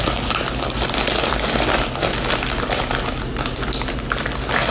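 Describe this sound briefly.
Crinkling and crackling from a sample packet being handled, with the crunch of a bite of hazel cream edible clay being chewed close to the microphone.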